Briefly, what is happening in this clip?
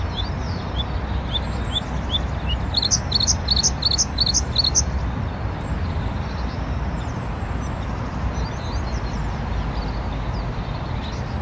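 Bluethroat singing: a varied run of high, repeated chirps and whistles.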